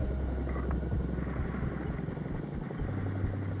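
Steady loud wind rush and buffeting on the IXV test vehicle's onboard camera microphone as the craft descends under its parachute, with a deep rumble that shifts slightly higher about three seconds in and a thin high whine underneath.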